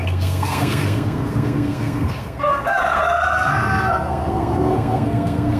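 A rooster crowing once, a long call starting about two and a half seconds in, over a low steady hum.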